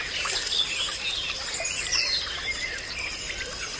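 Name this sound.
birds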